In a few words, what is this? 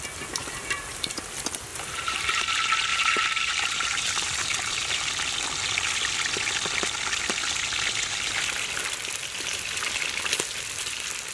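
frying oil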